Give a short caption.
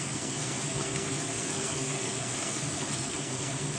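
Shrimp sizzling in hot oil in a frying pan as they are stirred and turned with a spatula.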